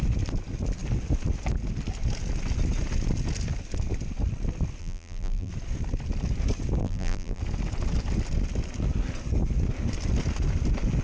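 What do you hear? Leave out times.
Canyon Spectral full-suspension mountain bike descending a dirt trail at speed. Heavy wind buffeting the microphone and the rumble of tyres on dirt, with frequent irregular knocks and rattles from the bike over bumps.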